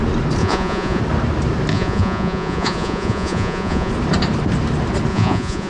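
Plastic wiring harness connectors and wires being handled and fitted, giving scattered small clicks and one louder knock about five seconds in, over a steady low hum.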